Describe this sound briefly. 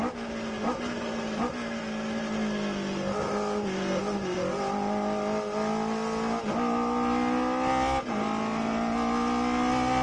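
Ginetta G16 sports racer's engine heard from the cockpit at racing speed.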